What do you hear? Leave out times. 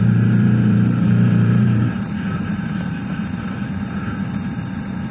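Doosan DVF 8000T milling machine roughing 6Al-4V titanium with a Kennametal Harvi I TE end mill at about 2,000 rpm under flood coolant: a steady low cutting hum over the hiss of coolant spray.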